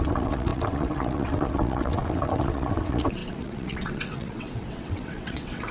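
Potatoes in a pot of water at a rolling boil, bubbling with many small pops. About three seconds in this gives way to a quieter sound of sparkling water being poured from a bottle into glasses over grapefruit pieces, fizzing and crackling.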